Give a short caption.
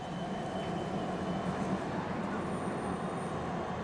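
A modern low-floor city tram passes close by on street rails.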